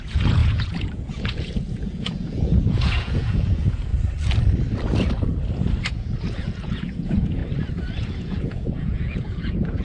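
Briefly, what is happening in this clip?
Wind buffeting the microphone and water slapping against a fishing boat's hull, a steady low rumble.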